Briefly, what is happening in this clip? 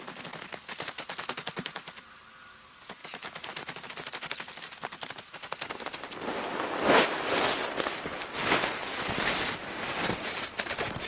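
Boots stamping and packing down snow for a tent platform: a fast, dense run of crunches.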